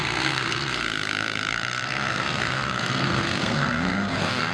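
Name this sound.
motocross bikes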